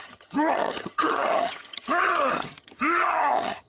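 A voice groaning with effort, four strained groans in a row, each rising and then falling in pitch.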